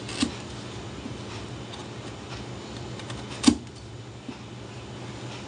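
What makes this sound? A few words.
knife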